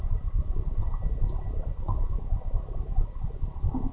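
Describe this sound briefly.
Computer mouse clicking: scattered short clicks, several in quick pairs, over a low steady background rumble.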